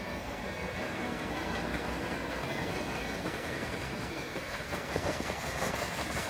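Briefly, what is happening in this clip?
Freight cars of a passing freight train, empty centerbeam flatcars and boxcars, rolling by steadily, their steel wheels clacking over the rail joints.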